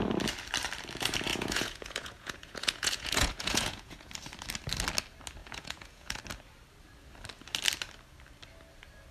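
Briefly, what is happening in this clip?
Plastic packaging crinkling in several bursts as groceries are handled in a shopping cart, with a couple of sharp knocks in between.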